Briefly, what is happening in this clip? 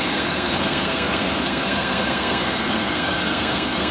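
Dramm TracFOG PTO-driven fogger running on a tractor and blasting fog out of its nozzle, a loud, steady rushing hiss with the tractor's engine running underneath.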